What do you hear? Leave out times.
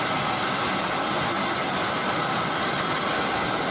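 Steam hissing steadily from the LNER Class A3 Pacific steam locomotive Flying Scotsman, venting low down at the front.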